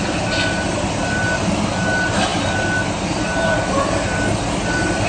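Dump truck's reversing alarm beeping about once every three-quarters of a second, one high steady tone, over the low running of diesel engines.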